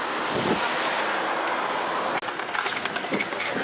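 Steady outdoor traffic noise from a nearby street. About two seconds in it drops abruptly to a slightly quieter hiss with scattered light clicks.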